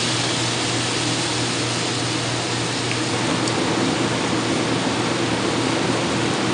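Sliced meat and onion sizzling in a frying pan over a gas flame: a steady hiss with a low hum underneath.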